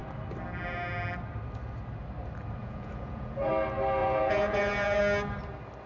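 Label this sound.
air horn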